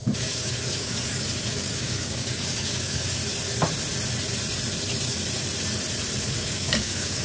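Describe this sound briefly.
Vegetables sizzling steadily in a covered frying pan on an electric burner turned up to high, with a few faint pops.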